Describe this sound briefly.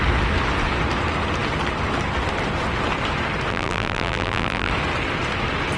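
Steady rain falling on a sheet-metal roof: an even, dense patter with scattered sharper ticks of single drops.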